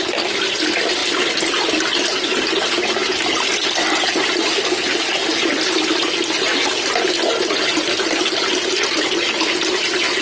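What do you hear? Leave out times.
Water pouring steadily from a plastic bottle into a plastic tub of paddy rice seed and splashing over the grain, to soak the seed before sowing. A few short knocks come through the pour.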